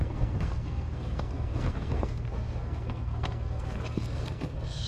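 Strong wind buffeting the microphone, a steady low rumble, with small scattered clicks and one sharp click just before the end.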